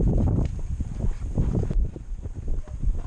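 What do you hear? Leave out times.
A horse walking on dirt, its hooves giving irregular low thuds, under a steady low rumble of wind on a GoPro microphone mounted on the rider.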